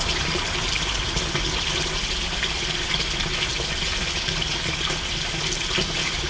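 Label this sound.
stream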